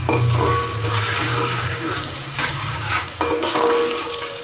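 Sliced onions sizzling as they fry in oil in a metal pot, browning toward golden brown, while a slotted metal spatula stirs and scrapes them around the pot. Two sharper knocks of the spatula on the pot come about a third of a second in and about three and a half seconds in.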